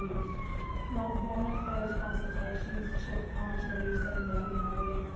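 Emergency vehicle siren wailing in slow sweeps: its pitch falls, rises again about one and a half seconds in, and falls once more toward the end.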